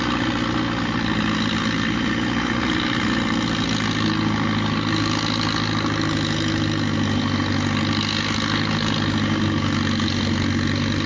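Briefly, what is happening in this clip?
Tractors hauling loaded silage trailers go by on a road, one after the other, each engine swelling and fading as it passes.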